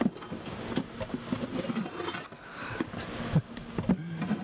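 Irregular knocks and taps of a goat's hooves shifting and stepping on a wooden plank milking stand, over a steady low hum.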